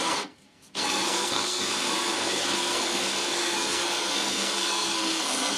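Ridgid cordless drill boring a hole into painted wood with a large bit. It gives two short bursts, then runs steadily for several seconds with a motor whine whose pitch dips slightly near the end.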